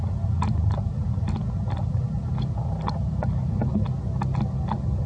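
A macaque biting and tearing at a coconut's fibrous husk: irregular short crunching snaps, about a dozen, over a steady low rumble.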